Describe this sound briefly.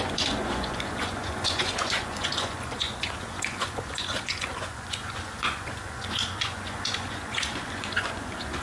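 Eating sounds: chewing on chicken wings and tortilla-chip nachos, with many short sharp crunches and mouth clicks at irregular intervals.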